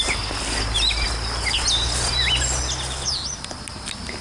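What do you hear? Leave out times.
Outdoor meadow ambience with songbirds giving short chirps and whistles over a steady high insect buzz.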